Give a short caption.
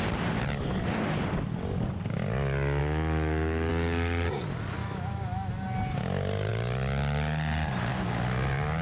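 Pit bike engine revving hard, climbing in pitch and dropping off again several times as the rider ahead works the throttle through turns and jumps, over a rush of wind on the helmet camera.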